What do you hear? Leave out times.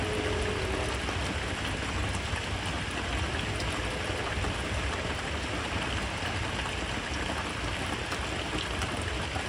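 Steady rain falling at night, an even hiss with a handful of sharp single ticks from drops landing close by.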